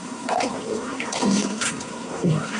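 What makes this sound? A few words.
kitchen utensils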